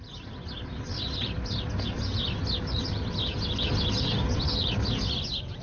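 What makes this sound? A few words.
birds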